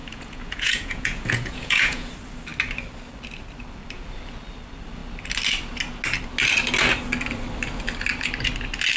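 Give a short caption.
Small hard plastic dolls and snap-on plastic doll dresses being handled, in irregular light clicks and clacks as the pieces are picked up, knocked together and set down, with a faint steady hum underneath.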